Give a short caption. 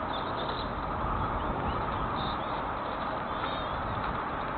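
Steady outdoor hiss from a nest-box webcam microphone.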